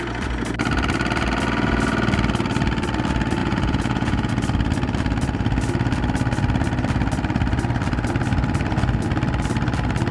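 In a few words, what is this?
tractor engine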